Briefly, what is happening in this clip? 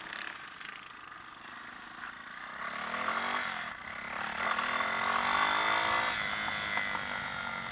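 Motorcycle engine running.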